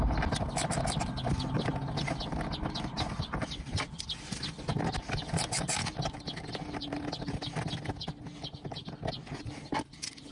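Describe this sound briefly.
Scattered small clicks, taps and a few sharper knocks of plastic dashboard trim and radio knobs being handled and pulled off by hand.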